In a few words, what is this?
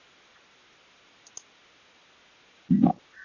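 computer mouse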